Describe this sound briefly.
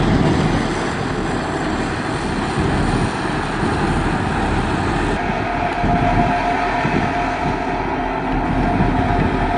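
Motor grader's diesel engine running steadily as its blade spreads loose gravel.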